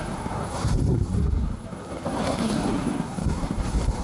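Wind buffeting the microphone: an irregular, gusty low rumble that swells strongly about a second in and again more weakly around two and a half seconds.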